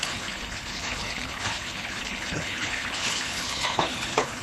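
Beaten egg and onion omelette mixture sizzling steadily on a hot oiled tawa griddle, with two light taps of a fork against the pan near the end.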